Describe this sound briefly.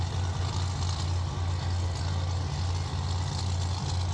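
Monster truck engines idling steadily.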